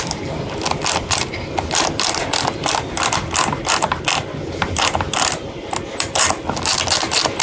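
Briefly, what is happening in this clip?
Ratchet-like metal clicking during setup at a milling-machine vise while a steel tube is positioned in its jaws.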